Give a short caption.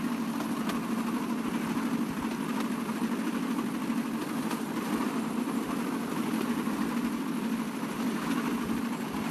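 Bamboo train (norry) rolling along the rails, its small engine running with a steady drone.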